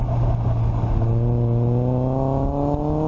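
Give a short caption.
Supercharged 2006 Chevrolet Cobalt LS 2.2-litre four-cylinder on an autocross run, its revs climbing and dropping several times between corners, the last climb the highest.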